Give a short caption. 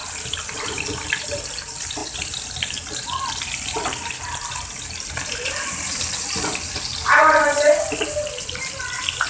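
Hilsa fish pieces frying in hot oil in a pan, a steady sizzle, while they are turned over with metal tongs.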